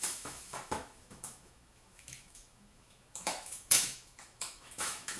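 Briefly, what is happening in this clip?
Hockey card packs being handled and opened by hand: foil wrappers crinkle and rustle, and cardboard and cards give sharp clicks and taps.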